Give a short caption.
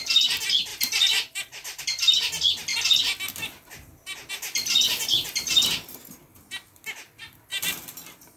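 Zebra finches chirping and singing.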